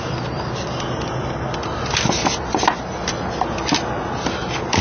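Light clicks and knocks of a stainless steel electrolyzer plate being handled and repositioned on the cell's end cap: a cluster of short taps about two to three seconds in, another near four seconds and one near the end, over a steady low hiss.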